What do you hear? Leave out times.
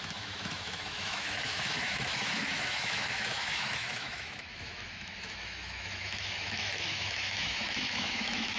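Hornby OO gauge class 800 Azuma model train running on the layout's track, its wheels and motor making a steady rushing rumble over the rails. The sound rises and falls several times as the train passes close and draws away.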